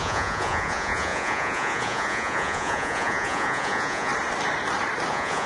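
A small group of people applauding, a steady, dense clapping that runs without a break.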